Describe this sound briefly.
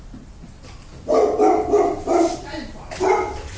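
A dog barking repeatedly in short single barks.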